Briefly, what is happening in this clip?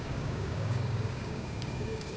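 Steady low rumbling background noise of a working kitchen, with a faint steady high whine and a few light clicks and taps.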